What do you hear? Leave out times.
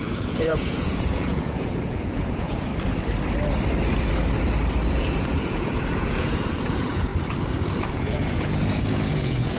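Road traffic on a paved main road: a steady low rumble of passing vehicles.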